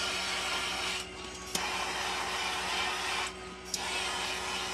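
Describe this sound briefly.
Handheld gas torch burning with a steady rushing hiss, shrinking heat-shrink tubing over crimped well-pump wire splices.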